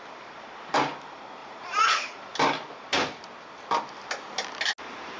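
A string of sharp knocks and clacks as children handle plastic toy dishes against the wooden walls and floor of a wooden playhouse, with a quick cluster of clacks near the end. A child makes a brief vocal sound about one and a half seconds in.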